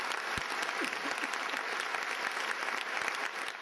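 A large lecture-hall audience applauding, a dense steady clatter of many hands that dies away near the end.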